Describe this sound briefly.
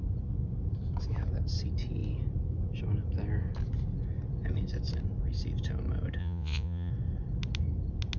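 Keypad buttons of a Baofeng UV-5R handheld radio clicking as they are pressed to scroll through its menu settings, some in quick runs and some singly, over a steady low background rumble.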